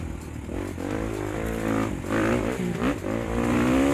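Dirt bike engine being ridden under throttle, revving up about two seconds in, dropping briefly near three seconds, then revving high again near the end.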